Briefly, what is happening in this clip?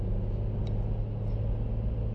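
Steady low rumble of a running vehicle.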